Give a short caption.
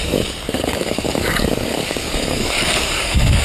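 Skis sliding and scraping over packed snow as the skier gets moving.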